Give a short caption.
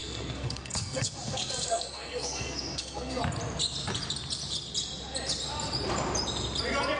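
A basketball bouncing on a hardwood gym floor during live game play, with repeated sharp knocks, over players' voices calling out on the court.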